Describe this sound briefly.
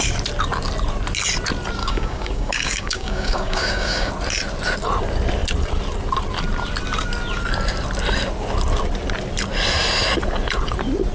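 Close-miked chewing and slurping of fried noodles, with many short sharp mouth clicks spread through.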